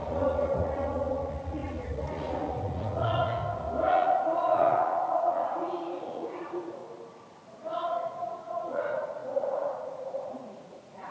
The Funny Farm, Meaford, ON, Canada - Lydia Lunch
An excerpt from Lydia Lunch's closing set at Electric Eclectics Festival, as heard from a tent about 200m from the stage, with a 1-second echo off the hills nearby. Zoom H2n with post EQ + volume tweaks.